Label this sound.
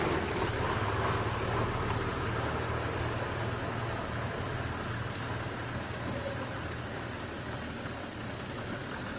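car engine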